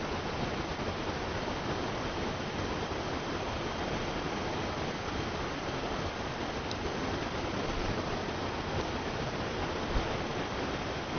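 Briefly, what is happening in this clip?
Steady rush of fast-flowing stream water running over rapids.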